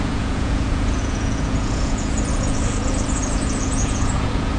Allée Marcel Mailly, Aix-les-Bains, France - Serin cini
Au bord de la piste cyclable près du Sierroz un serin cini solitaire, bruits de travaux, quelques passants.
France métropolitaine, France, July 2022